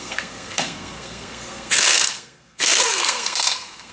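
Pneumatic impact wrench run in two short bursts, about two seconds in and again about a second later, to loosen a truck's lug nuts.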